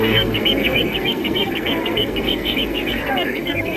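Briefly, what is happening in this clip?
A flock of wading birds calling in flight.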